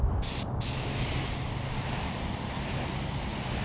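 Compressed-air spray gun spraying automotive primer: a short blast of air about half a second in, then a steady spraying hiss that cuts off suddenly just before the end.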